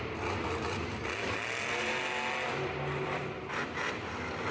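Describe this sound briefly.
A monster truck's supercharged V8 engine running loud, its pitch rising and falling over and over as the throttle is blipped.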